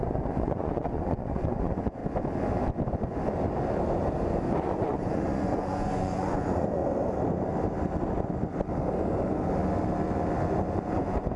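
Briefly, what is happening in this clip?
Motorcycle riding at speed: heavy wind noise on the microphone with the engine's note underneath, its pitch shifting now and then as the throttle changes.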